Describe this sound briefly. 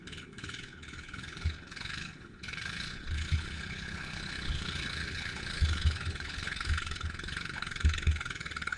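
Racing lawn mower's small single-cylinder petrol engine being got going after hard starting: a run of irregular low thumps.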